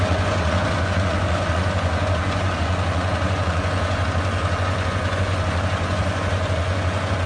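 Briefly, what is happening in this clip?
Kubota SR40 tracked combine harvester working a rice crop: a steady low engine drone.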